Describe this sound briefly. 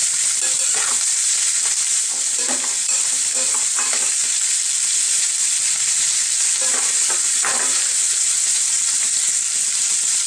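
Onion pieces frying in butter in a pan, with a steady sizzle, and a steel spatula scraping and clinking against the pan as they are stirred. The onions are being lightly sautéed only until translucent.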